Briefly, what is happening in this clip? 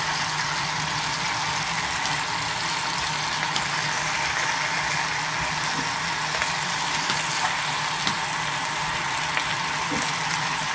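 Bacon frying in a small pan over a Jetboil canister-gas burner: a steady sizzling hiss from the fat and the burner flame.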